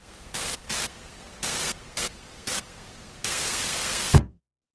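Old television's static hiss, swelling five times in short loud bursts and then in one longer burst. It ends in a single thump as a fist bangs the set, and the static cuts off.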